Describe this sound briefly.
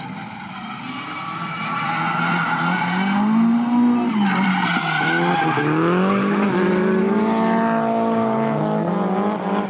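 Drift cars' engines revving up and falling back again and again as they slide through the corners, with tyres squealing and skidding on the tarmac. Loud and continuous.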